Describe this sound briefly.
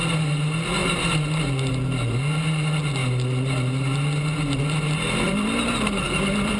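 Rally car engine heard from inside the cabin at full stage pace. Its note climbs and drops again and again with gear changes and throttle lifts, over steady tyre and gravel noise from the dirt track.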